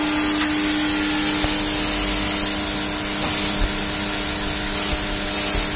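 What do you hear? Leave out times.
Pressurized water jet of a roof-cleaning machine spraying onto corrugated roof sheets.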